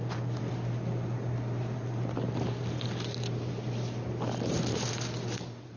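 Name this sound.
handling noise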